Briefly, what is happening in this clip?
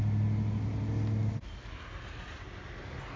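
Ram 2500's 6.7 Cummins turbo-diesel inline-six with a 5-inch turbo-back straight-pipe exhaust running at a steady idle, a loud, even low hum.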